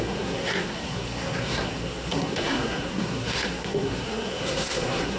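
A handful of faint, scattered clicks and light rubs as Kato N-scale expansion track sections are slid open by hand.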